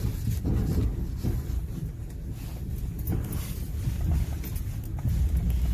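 Pickup truck driving slowly over a snowy, rutted dirt track: a steady low rumble of engine and tyres, with scattered knocks from the uneven ground.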